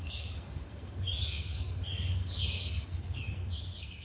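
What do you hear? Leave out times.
Several woodland birds singing.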